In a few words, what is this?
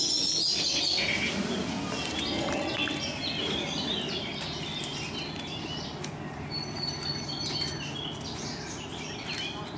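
birds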